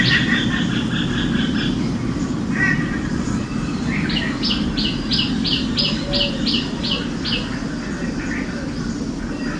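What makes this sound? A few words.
bird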